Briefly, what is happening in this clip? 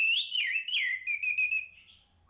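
Orange-headed thrush (anis merah) singing.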